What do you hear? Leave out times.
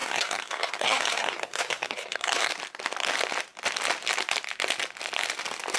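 Clear plastic packaging crinkling and rustling as it is handled and pulled off a strip of diamond-painting bead bags.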